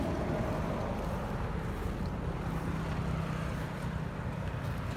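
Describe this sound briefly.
Steady low engine rumble.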